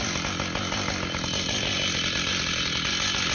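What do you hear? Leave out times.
Stihl MS880 chainsaw, a large two-stroke saw, running steadily while cutting wood.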